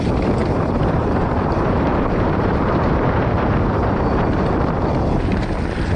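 Wind buffeting the microphone over the steady rumble of a Polygon Siskiu T7 mountain bike's tyres rolling fast down a dirt and leaf-covered trail.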